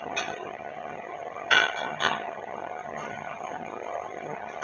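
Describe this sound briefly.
A metal spoon clinking and scraping against a steel kadai on a gas stove: about five separate sharp clinks spread out, over a steady hum.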